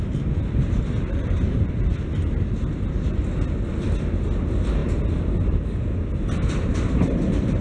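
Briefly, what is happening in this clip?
Freight train of bulk hopper wagons rolling past: a steady low rumble of steel wheels on the rails, with a few sharp clicks and clanks from the wheels and couplings.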